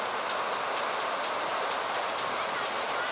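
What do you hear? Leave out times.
Loud, steady rush of water from a FlowRider artificial surf wave: a sheet of pumped water streaming continuously up the padded wave surface, with no break or change.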